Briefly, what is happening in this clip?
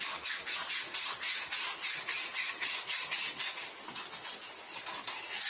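Sanding sponge scrubbed rapidly back and forth by hand on the painted steel tube of an engine stand, scouring off the paint so the swivel parts won't stick together.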